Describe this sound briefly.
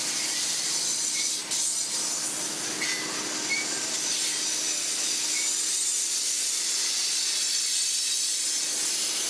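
A freight train's lead locomotive, a BC Rail GE C40-8M diesel, sounds its horn in two long blasts as it approaches.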